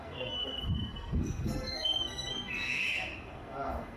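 Bird calls: a few high whistled notes in the first second, a burst of high chirps about two seconds in, then a louder, harsher squawk about three seconds in. A short spoken "à" comes in between.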